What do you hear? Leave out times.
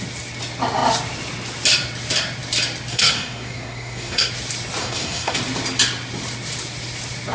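Irregular sharp clicks and taps of a young blue-and-gold macaw's beak and claws knocking on a metal crossbar as it struggles to grip and climb onto it, with a couple of softer scuffs.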